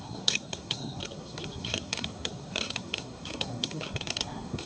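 Irregular clicks, taps and creaks from a short electrical-conduit push pole and climbing rope being handled, several sharp clicks a second with uneven gaps.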